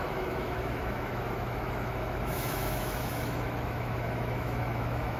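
Subway train standing in the station with its equipment running: a steady low hum over station noise, with a short hiss about two seconds in. The hum stops near the end.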